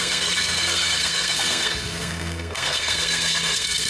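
Honda-based Viking aircraft engine running steadily on its first run. A loud hiss over the engine note cuts out about two seconds in and returns just under three seconds in.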